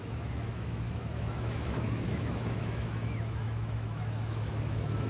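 Beach ambience: ocean surf washing with wind rumbling on the microphone, a steady low hum underneath and faint distant voices.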